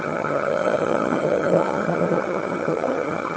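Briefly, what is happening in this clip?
Underwater sound of a scuba dive.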